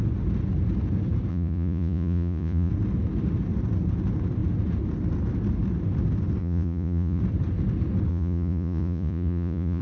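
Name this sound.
jet airliner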